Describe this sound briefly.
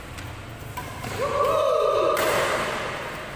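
Badminton rackets striking a shuttlecock in a reverberant hall.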